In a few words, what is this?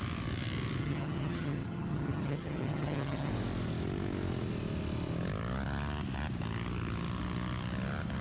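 dirt bike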